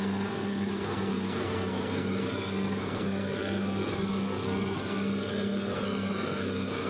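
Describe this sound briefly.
Caterpillar D6R XL crawler bulldozer's diesel engine running steadily.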